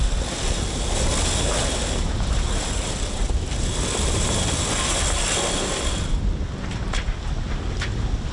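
Mainsail being lowered: sailcloth rustling as it slides down onto the boom, stopping about six seconds in, followed by a couple of sharp clicks. Wind buffets the microphone throughout, over the sea.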